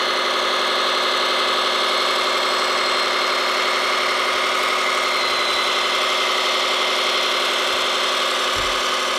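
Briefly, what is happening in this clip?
Simulated truck diesel engine from an RC model truck's onboard sound module, running steadily, with a thin high whine that wavers in pitch.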